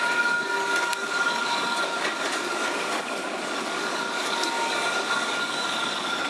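Alstom Citadis 302 low-floor tram passing close by on street track and pulling away, its wheel noise on the rails carrying a steady high-pitched whine.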